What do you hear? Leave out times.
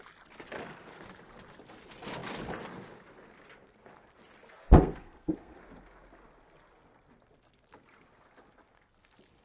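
Hose water splashing onto a sealed steel drum in an ice-water bath, with a few sharp clicks.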